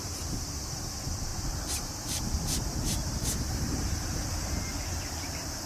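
Insects droning steadily in a high, continuous buzz, with a run of five short, sharp chirps a little under half a second apart about two to three seconds in. A low rumble sits underneath.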